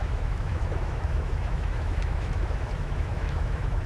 gulls and boats at Paljasaare, Tallinn
sunset by the seaside at Paljasaare Tallinn Estonia
28 June, ~23:00